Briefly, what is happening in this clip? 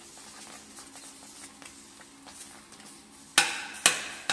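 Metal spoon stirring thick halwa in a frying pan, with faint scrapes.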